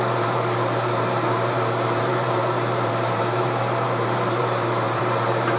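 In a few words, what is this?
fan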